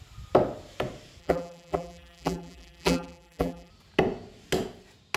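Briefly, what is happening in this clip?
Hand hammer striking a large dried tree stump.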